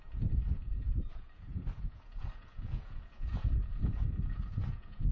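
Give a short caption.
Street ambience picked up by a camera carried on foot along a snowy street: irregular low rumbling thuds on the microphone, with a faint steady city hum above them.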